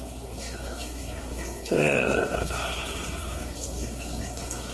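Steady hum and water trickle of a running aquarium filter, with one short voice-like sound about two seconds in.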